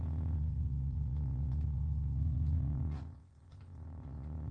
tube radio shortwave longwave noise low hum
Low hum noisy signal, captured on an old tube radio with a long antenna.